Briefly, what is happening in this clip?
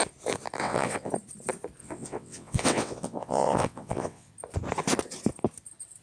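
Handling noise from a phone held close to its microphone: irregular knocks, rubs and clothing rustle as it is moved about and repositioned.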